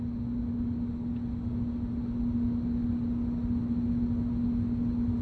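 Steady machine hum at one constant pitch over a low rumbling background.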